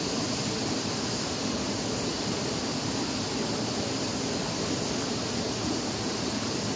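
Steady rushing of river water flowing over rocks and small cascades, an even hiss with no breaks.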